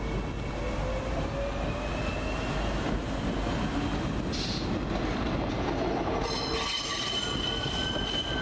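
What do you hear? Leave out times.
Double-deck electric passenger train rolling slowly through station trackwork, its wheels squealing on the curves and switches.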